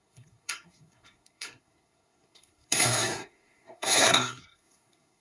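Crumbled pieces being handled at a hand-cranked meat grinder's outlet: a few light clicks, then two short crunchy rustles as handfuls of crumbs are scraped off the die plate onto the pile.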